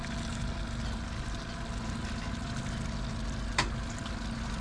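Boat outboard motor running steadily, a constant hum with a low rumble beneath it. One sharp click about three and a half seconds in.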